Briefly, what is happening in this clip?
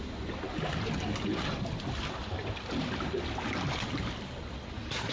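Water sloshing and slapping against the hull of a small fishing boat at sea, with wind and scattered knocks and clatter on board.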